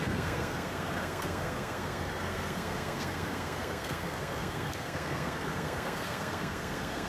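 Kubota DC-105X combine harvester running with its diesel engine, a loud steady machine noise with a low hum, with a few faint ticks.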